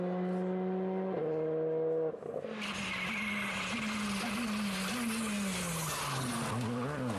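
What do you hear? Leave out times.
Rally car engine at full throttle, revs climbing with sudden drops at each upshift.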